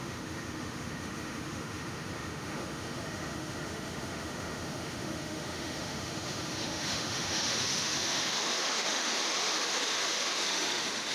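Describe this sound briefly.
Dump truck engine idling, with two long rushes of rock sliding and pouring out of the tipped-up bed.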